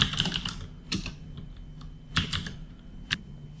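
Typing on a computer keyboard: a quick run of keystrokes at first, then short bursts of keys with pauses between.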